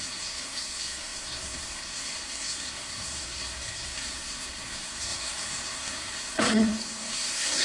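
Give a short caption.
Chili, tomato, garlic and shallot sizzling as they stir-fry in oil in a wok.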